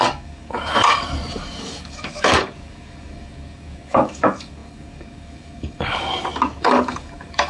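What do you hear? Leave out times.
Stiff clear plastic blister packaging being handled and prised apart: irregular clicks, taps and short crackling rustles of the plastic.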